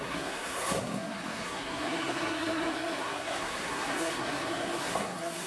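Plastic-flake colour sorting machine running: a steady hum with a dense rattling hiss over it. A few short knocks of handling come through, about half a second in and near the end.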